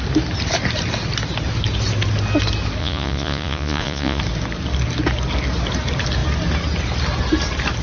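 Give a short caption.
Cats eating rice off a metal tray: faint, scattered small clicks and smacks of chewing and of teeth and paws on the tray.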